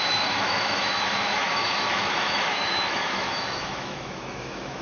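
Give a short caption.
Boeing 767-300ER jet engines running at taxi power: a steady, loud engine noise with a high, even whine on one note.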